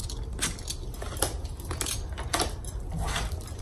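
A few faint, scattered taps and rustles of tarot cards being set down on a wooden table and the deck being handled.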